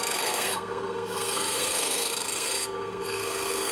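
Steel turning scraper cutting a spinning wooden disc on a lathe: a steady rasping hiss of the tool shaving the wood, which breaks off twice for about half a second as the tool is eased off, over the steady hum of the lathe motor.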